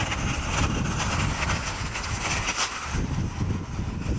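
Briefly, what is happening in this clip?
Wheels rolling fast over rough pavement: a steady, rough rumble with scattered rattles.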